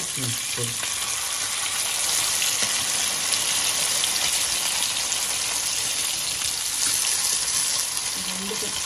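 Whole golden pomfret shallow-frying in hot coconut oil on a flat tawa, a steady, even sizzle.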